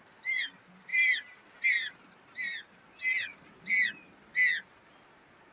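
An African penguin chick giving its begging call while being fed: about eight short, high-pitched peeping calls, roughly one every two-thirds of a second, the first one faint.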